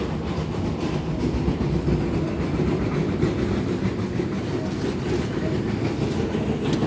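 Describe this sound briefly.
Shopping trolley rolling over a hard supermarket floor, its wheels rattling steadily.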